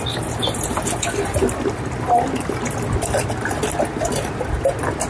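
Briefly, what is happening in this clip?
Water heating for green tea.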